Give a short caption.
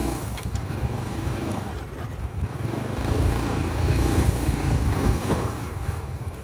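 A Honda Cub's 125 cc single-cylinder engine running on the move, with wind noise on the microphone.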